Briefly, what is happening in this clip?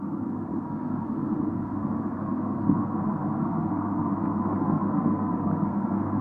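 Steady mechanical hum over a faint rushing noise.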